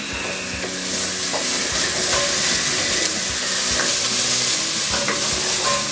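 Onion, sausage and fennel sizzling and frying in a very hot pot, the sizzle growing louder about a second in, while a wooden spoon stirs with a few light knocks against the pot.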